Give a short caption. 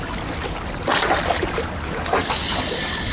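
Sea water lapping and sloshing among concrete tetrapods, with scattered sharp splashes.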